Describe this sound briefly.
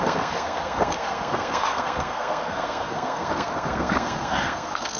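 Outdoor noise of truck engines running and wind on the body-camera microphone, with footsteps crunching on snow and scattered small knocks.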